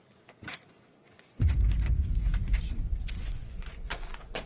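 Scattered sharp clicks and taps at a front door's lock as it is worked. A loud low rumble sets in suddenly about one and a half seconds in and fades near the end.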